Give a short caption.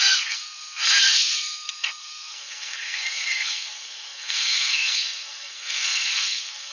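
Corded electric drill boring into a wooden board in about eight short bursts. The motor's pitch rises and falls with each trigger pull.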